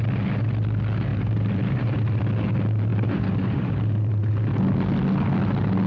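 Heavy bomber's piston engines droning steadily in flight: a dense, even rumble with a low hum through it.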